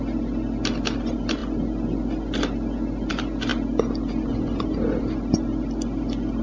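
Computer keyboard keys clicking a dozen or so times at an uneven pace as a word is typed and corrected, over a steady low hum.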